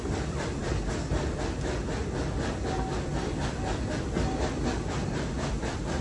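Walt Disney World Railroad steam train running: a steady rumble with a regular beat of about four strokes a second.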